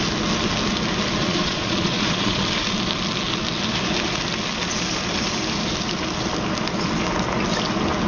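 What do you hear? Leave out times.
Catfish and eggplant sizzling in a nonstick wok while a silicone spatula stirs them.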